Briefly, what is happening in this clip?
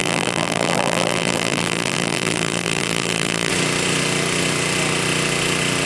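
A steady, unbroken mechanical running noise with a constant hum, like a motor or engine running without pause.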